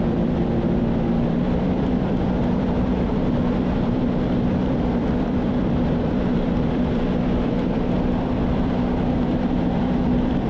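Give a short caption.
Sea-Doo GTX 170 personal watercraft cruising at steady speed: its three-cylinder Rotax engine and jet pump run with a steady hum over a constant rush of wind and water.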